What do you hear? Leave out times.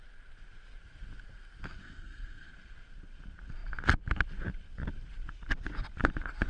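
Water rushing along a sailboat's hull and wind on the microphone, with a steady high hum throughout.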